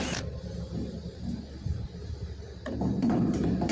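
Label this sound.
drill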